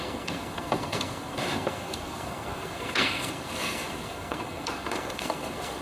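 Scattered light plastic clicks and knocks from handling the open air filter box of a Volkswagen Passat B6 as a new panel air filter is pressed into place, with one sharper knock about two and a half seconds in.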